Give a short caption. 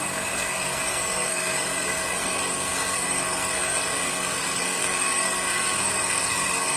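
A standing live-steam miniature locomotive hissing steadily, with a constant high whine over the hiss.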